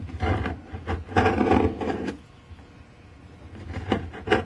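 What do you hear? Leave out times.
A modified screwdriver scraping seam putty out of the seams between mahogany planks, in several rasping strokes.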